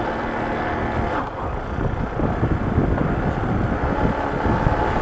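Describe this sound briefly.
Motorcycle riding over a rough dirt and gravel track.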